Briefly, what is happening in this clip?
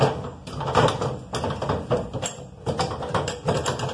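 Irregular clatter and clinks of metal gas-stove burner parts being handled and set down.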